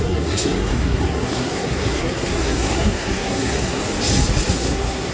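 Electric commuter train running through a station platform at speed without stopping: a steady rumble of wheels on rail, with brief high-pitched flares of wheel noise a few times.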